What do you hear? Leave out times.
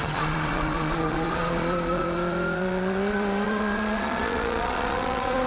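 Rotrex-supercharged Lotus Exige engine heard from inside the cabin at speed, revving up through the gears with a sharp drop in pitch at each upshift.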